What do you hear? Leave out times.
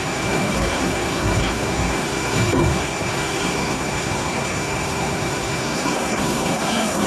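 Vacuum cleaner running steadily.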